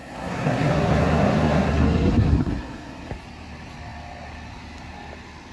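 Outdoor air-conditioner condenser unit running: a steady low hum with fan noise. It drops to a quieter, steadier hum about three seconds in.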